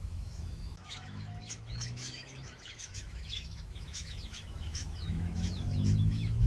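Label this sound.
bird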